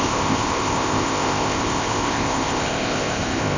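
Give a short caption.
Woodmaster four-spindle CNC copy shaper with two cutter heads and two sanding drums, cutting curved wooden workpieces. It makes a steady, loud machining noise, with high whines that change pitch a few times as the cutters move along the wood.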